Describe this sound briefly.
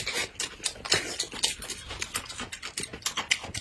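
Close-up eating sounds: crunchy bites into a raw green bell pepper stuffed with meat, with wet chewing and light clicks of chopsticks.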